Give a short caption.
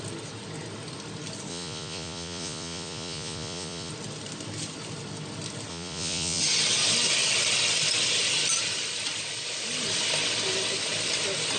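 Garlic and shallots frying gently in oil.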